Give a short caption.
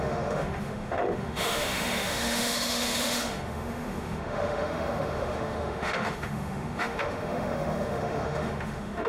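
Cat 538 forestry machine running steadily while its TreeKing processor head cycles hydraulically through its strokes.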